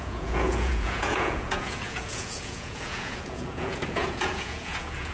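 Metal spatula clinking and scraping against a steel roasting pan and foil platters as cooked meat is served out: sharp knocks at irregular intervals over a steady low hum.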